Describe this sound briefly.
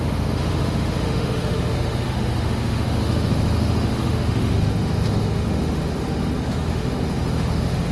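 Iveco Crossway bus under way, its engine and drivetrain running with a low rumble and a whine.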